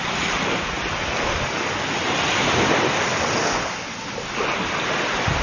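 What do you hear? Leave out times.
Small waves washing up on a sandy beach.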